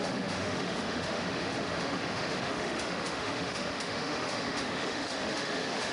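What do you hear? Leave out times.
Locomotive-hauled passenger train, an EP09 and an EP07 electric locomotive pulling a rake of coaches, rolling steadily past, its wheels clicking over the rail joints.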